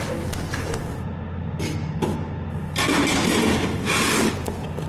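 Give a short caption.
A metal cantilever toolbox being opened by a gloved hand.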